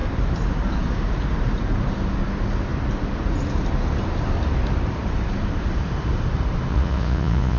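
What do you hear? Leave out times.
City street traffic noise, steady throughout.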